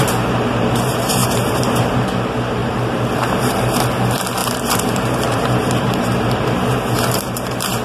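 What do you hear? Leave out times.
A teething kitten tearing and crinkling newspaper with its teeth and claws: scattered paper crackles and short rips.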